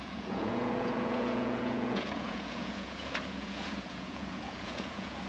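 Boat engines running in a harbour channel: a low, steady rumble with wash and wind noise. About half a second in, a steady droning tone rises above it for about a second and a half.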